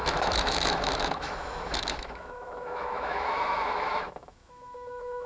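RC car driving over concrete patio slabs, its wheels and chassis rattling with a few sharp knocks as it crosses the joints, then it stops. Two shorter bursts of motor noise follow.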